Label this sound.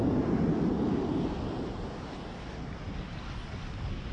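wind and surf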